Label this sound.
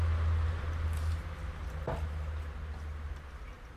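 traffic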